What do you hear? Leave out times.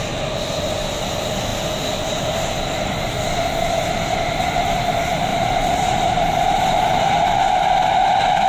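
Metro train running through a tunnel: a steady rumble with a whine that rises slightly in pitch and grows steadily louder as the train gathers speed.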